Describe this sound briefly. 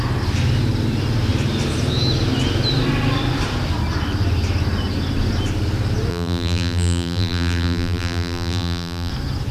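Early-morning outdoor ambience: scattered short bird chirps and calls over a steady low rumble, with a faint continuous high insect drone.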